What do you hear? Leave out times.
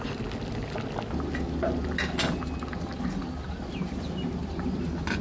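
Khichuri bubbling faintly in a large aluminium pot, with a few sharp knocks and clinks as the pot is gripped with cloths and lifted off the clay stove.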